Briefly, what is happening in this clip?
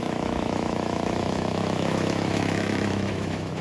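Chevy squarebody truck's engine running hard under load.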